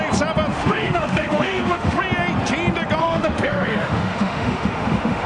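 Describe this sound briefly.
Hockey arena sound: a continuous crowd din with voices, broken by several sharp clacks of sticks, puck and players hitting the boards.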